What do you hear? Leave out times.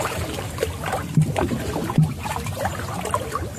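Shallow water sloshing and splashing as people wade through it.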